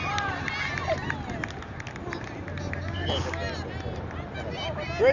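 Overlapping shouts and calls of spectators and players across an open soccer field, over a low murmur of crowd chatter. Two louder shouts come near the end.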